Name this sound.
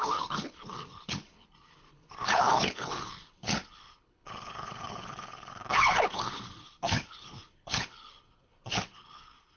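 dog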